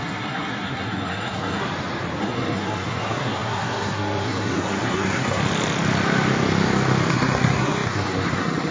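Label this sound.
vehicle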